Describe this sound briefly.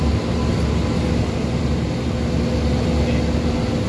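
Steady cabin drone of an Airbus A320 in climb, heard from a window seat over the wing: engine and airflow noise, deep and unbroken, with a faint steady hum running through it.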